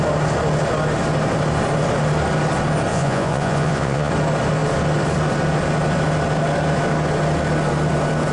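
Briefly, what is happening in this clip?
Inside a moving 2001 Scania L94UB city bus: its rear-mounted nine-litre diesel engine and drivetrain hum steadily under the cabin noise.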